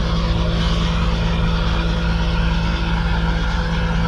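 Steady low mechanical hum of distant engines, with a few constant tones and an even level throughout.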